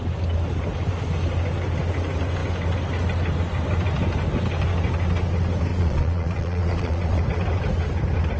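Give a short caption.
Kubota DC-105X combine harvester's diesel engine running steadily under load as the machine cuts and threshes ripe rice, a constant low hum with dense mechanical noise from the header and threshing works.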